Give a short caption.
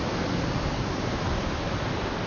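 Steady rushing of a waterfall pouring into its pool, an even unbroken wash of water noise.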